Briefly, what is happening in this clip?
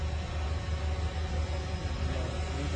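A steady low hum runs under faint, indistinct voices in a large hall.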